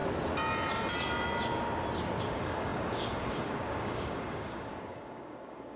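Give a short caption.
Church bell ringing.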